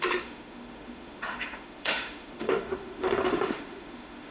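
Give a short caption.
Small glass bottle and metal fittings clinking and clicking as the bottle is fitted to the oil-drain port of a smoke leak detector, to drain its smoke fluid.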